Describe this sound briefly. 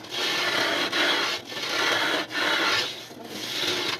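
A hand-held turning tool cutting a long wooden baluster blank spinning on a lathe, throwing shavings. The cut comes and goes in repeated passes.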